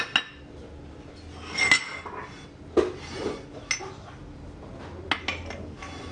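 Steel parts clinking and clattering as metal plates and a gear are handled and set down on the steel bed of a shop press: a string of separate sharp clinks, the loudest about one and a half seconds in.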